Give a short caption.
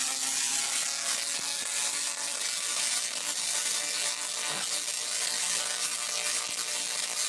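Tesla coil arcing, its sparks making a loud, steady buzz whose pitch drifts and sags slowly.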